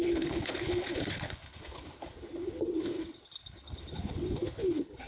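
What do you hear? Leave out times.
Domestic pigeons cooing over and over, one low phrase after another.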